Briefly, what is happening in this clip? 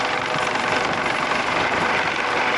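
Eurocopter AS365 Dauphin rescue helicopter hovering overhead for a hoist, its twin-turbine engines and rotor running steadily with a steady whine through the noise.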